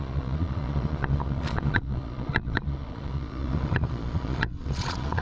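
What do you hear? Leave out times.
Jet ski engine running under way at speed.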